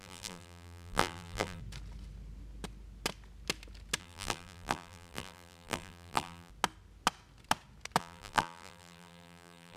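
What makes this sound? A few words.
hatchet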